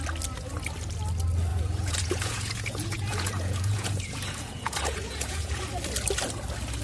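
Wet mud and water sloshing and trickling as muddy water is scooped by hand with bowls and tipped into woven baskets, with many scattered short knocks and clicks.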